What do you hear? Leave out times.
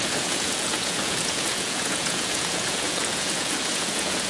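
Steady rain falling.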